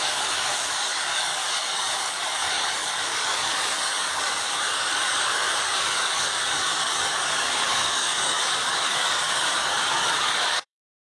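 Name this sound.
boiler steam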